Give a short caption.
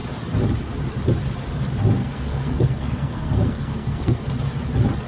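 Rain and the rumble of a car driving on a wet road, heard from inside the car.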